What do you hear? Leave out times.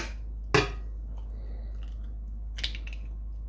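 An egg cracked open against the rim of a ceramic bowl.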